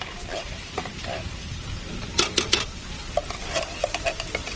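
Stirring in a cooking pot: a utensil scraping and knocking against the pot in irregular clicks, with a quick cluster of knocks about two and a half seconds in, over a low steady rumble.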